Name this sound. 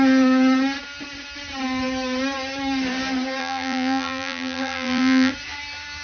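power drill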